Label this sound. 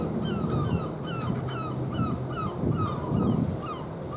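birds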